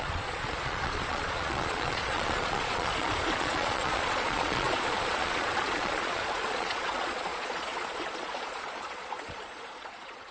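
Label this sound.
water feature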